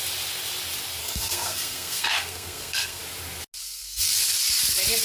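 Fried rice sizzling in a hot pan as it is stirred and mixed, with light scraping clicks. The sound cuts out for a moment about three and a half seconds in and comes back with a louder sizzle.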